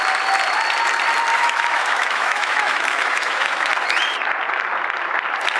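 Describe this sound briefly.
Audience applauding, a dense patter of clapping, with a few cheers called out over it.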